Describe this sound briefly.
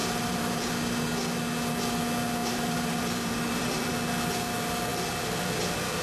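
Injection molding machine running a stack mold through its cycle.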